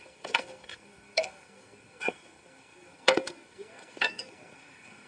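Old metal oil cans knocking and clinking against one another as they are handled, about five sharp knocks roughly a second apart, some with a short metallic ring.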